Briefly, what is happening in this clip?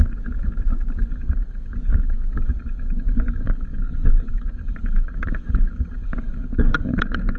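Riding noise from a mountain bike recorded on a GoPro Hero's microphone: constant low wind rumble with frequent small clicks and rattles as the bike rolls over the trail.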